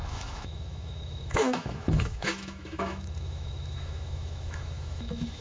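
A dented metal paint can, pierced through by a dart, being handled, with two sharp clanks about one and a half and two seconds in and a couple of lighter knocks after them. A steady low hum runs underneath.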